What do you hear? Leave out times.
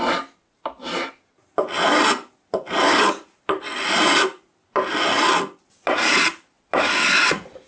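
Abrasive strokes worked by hand over wood.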